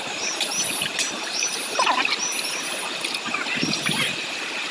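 Water sloshing and trickling as a small cooking pot is dipped into a shallow stream and scooped, with a few short splashy sweeps over the stream's steady flow.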